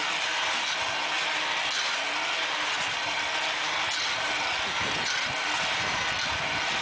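Cable lift carriage running along its overhead cable: a steady mechanical rushing with sharp clicks every second or two.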